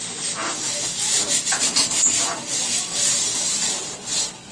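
Gloved hands rubbing and scrubbing hair: an uneven, scratchy rubbing made of many short irregular strokes.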